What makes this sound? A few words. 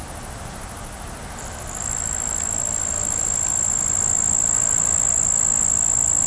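insect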